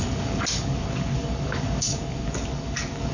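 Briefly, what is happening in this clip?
A man eating at close range: chewing and mouth sounds, with frequent irregular light clicks of wooden chopsticks against ceramic plates and bowls, over a steady low hum.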